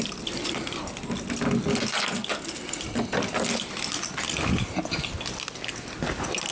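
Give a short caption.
Keys jingling, with irregular scraping, rustling and knocks from handling a sleet-coated car.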